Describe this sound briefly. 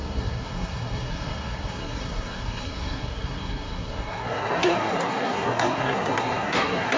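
Wind rumbling on the microphone.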